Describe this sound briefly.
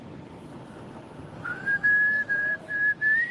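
A person whistling a tune.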